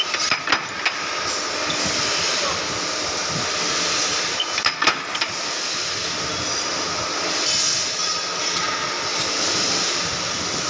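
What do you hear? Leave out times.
Mechanical power press running, its big flywheel and crank spinning with a steady metallic rattling rumble.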